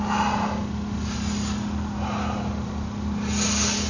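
A man breathing hard in and out through nose and mouth, about four heavy breaths a second or so apart, from the exertion of a barbell deadlift repetition, over a steady low hum.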